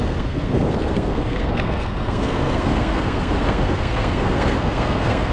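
A car driving along: a steady rush of road noise and wind buffeting the microphone.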